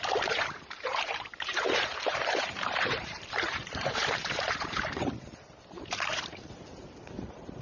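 Splashing steps through shallow water, one or two a second, dying away about six and a half seconds in to a faint steady wash.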